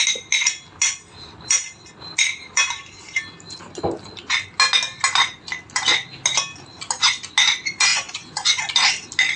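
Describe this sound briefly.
Metal spoons clinking and scraping against ceramic plates in quick, irregular taps as people eat rice.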